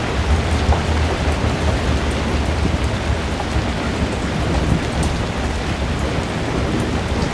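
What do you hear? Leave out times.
Steady rain falling around a rural train station.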